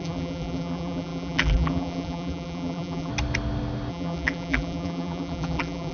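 Scattered sharp clicks of a computer mouse and keyboard, some in quick pairs, the loudest cluster about one and a half seconds in. A steady low electrical hum runs beneath them.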